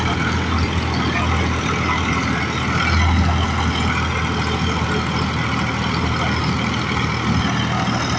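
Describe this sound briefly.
Farm tractor's diesel engine running steadily as it pulls a tillage implement through the field.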